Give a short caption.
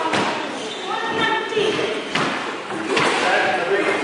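A squash rally: the ball being struck by rackets and thudding against the court walls, in quick, irregular succession, with voices in the background.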